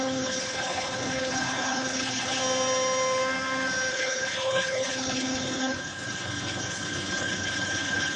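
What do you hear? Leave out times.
CNC router spindle running a 3/8-inch compression bit through 3/4-inch MDF in one pass at 600 inches per minute: a steady high machine whine with cutting noise.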